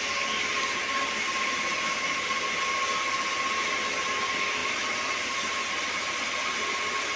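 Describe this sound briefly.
Steady mechanical whirring noise with a thin, high hum held at one pitch.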